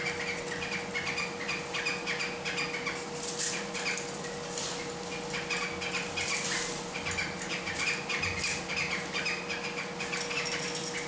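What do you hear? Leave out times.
Cockatiels mating, with rapid, repeated chirping and twittering and some wing flapping, over a steady hum.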